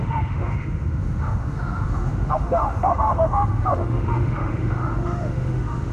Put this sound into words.
Speech > Solo speech
Hồng Giòn Bao Ngon Bao Ngọt Mỗi 1 Ký 20 Ngàn
Man sell hồng say 'Hồng giòn bao ngon, bao ngọt, mỗi 1 ký 20 ngàn. Reoord use iPhone 7 Plus smart phone 2026.01.14 17:05
business, fruit, male, man, sell, viet, voice